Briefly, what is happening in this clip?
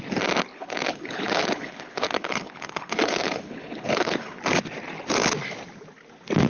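Kayak paddle strokes: the blades dip and splash in the water, first quietly.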